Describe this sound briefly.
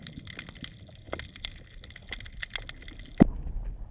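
Underwater water noise: a low rushing and gurgling with a steady crackle of small clicks.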